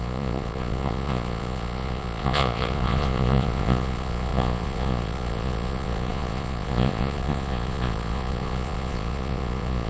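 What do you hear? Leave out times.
A SANY crawler excavator's heavy diesel engine running steadily while its bucket digs into broken rock and drops loads into a dump truck's steel body, with several bursts of rock scraping and clattering.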